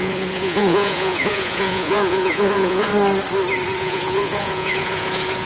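Insect chorus: a steady high-pitched drone of insects, with a fainter wavering lower-pitched sound beneath it.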